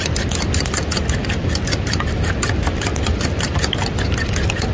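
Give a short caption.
Eggs being beaten for scrambling.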